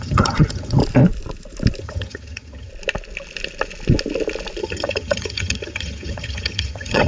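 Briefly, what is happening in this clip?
Water gurgling and sloshing, with a few sharp knocks.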